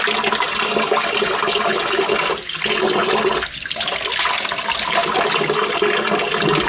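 Kitchen tap running, the stream splashing over hard-boiled eggs held under it by hand and into a wok of water in the sink below.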